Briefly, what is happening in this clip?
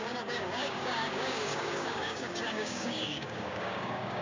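A pack of dirt-track stock cars racing around the oval, their engines running hard together and rising and falling in pitch as they go through the turns.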